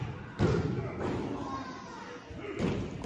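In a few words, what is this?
wrestling ring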